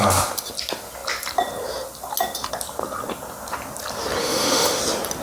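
A person eating with wooden chopsticks: chewing and biting, with light clicks of the chopsticks against a ceramic bowl, most of them near the start.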